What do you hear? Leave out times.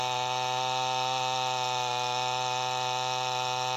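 Two-stroke gasoline chainsaw cutting through a felled tree trunk.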